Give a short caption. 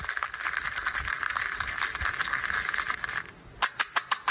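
Candy-coated chocolates rattling against the walls of a small plastic cup as it is shaken, in fast runs of even clicks broken by stretches of continuous rattling.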